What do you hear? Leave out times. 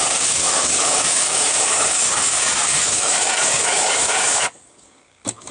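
Airbrush spraying thinned paint with a steady hiss of compressed air.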